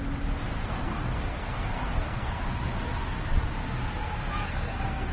Millennium Park, Chicago, IL, USA - Crown Fountain - Street Level, Day Time
Recorded with Zoom H4N at the Crown Fountain. It was 82 °F, and children were playing in the fountain.
2 June 2017